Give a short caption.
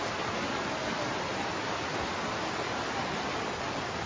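Steady rain falling on floodwater, an even hiss with no let-up.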